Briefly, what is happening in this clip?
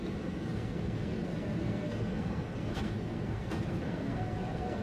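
Supermarket ambience: a steady low rumble with a few sharp clicks and faint rising-and-falling tones.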